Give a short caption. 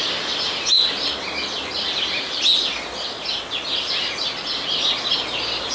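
Birds at dawn.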